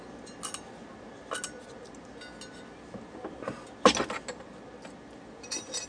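Scattered small metallic clicks and clinks of pliers working at the centre spindle of a Perpetuum Ebner 99V record changer, then a louder clank about four seconds in as the platter is lifted off, followed by a few more clicks.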